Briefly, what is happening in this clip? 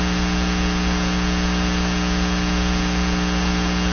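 Steady electrical mains hum on the recording, a low buzz with a few fixed tones and faint hiss above, unchanging throughout.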